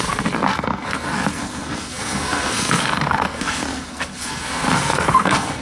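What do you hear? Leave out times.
Sponge soaked with soapy detergent being squeezed again and again, each press a wet, foamy squelch that swells and fades.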